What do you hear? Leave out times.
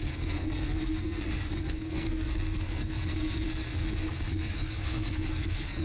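Motorboat running at speed on a fast river: a steady engine drone over a low rumble and the rush of water against the hull.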